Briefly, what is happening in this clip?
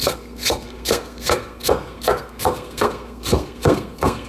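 Chef's knife dicing peeled apples on a wooden cutting board.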